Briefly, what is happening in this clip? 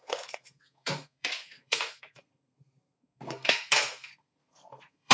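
A cellophane-wrapped metal trading-card tin being unwrapped, handled and opened: a series of short, irregular crinkles, scrapes and clicks, in clusters with brief pauses between them.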